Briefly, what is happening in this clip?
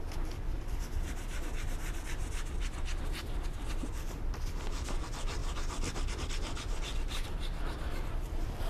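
Oil pastel rubbed back and forth on paper, colouring in a patch of light blue: a steady rubbing made of many quick strokes.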